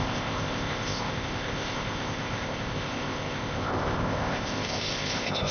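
MAN TGA 18.530 truck's diesel engine running steadily, with a short, loud hiss near the end.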